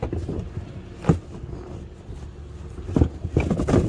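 Metal engine parts clicking and knocking as they are handled, with one sharp knock about a second in and a cluster of clicks near the end, over a low steady rumble.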